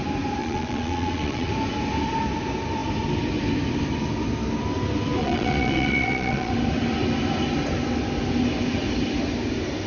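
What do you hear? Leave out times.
ICE high-speed electric train running past on the platform track.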